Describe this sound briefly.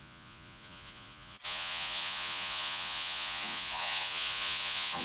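Diced onions frying in hot oil in a metal pan, stirred with a metal spoon: sharp, ringing clinks and scrapes of the spoon on the pan over a faint sizzle.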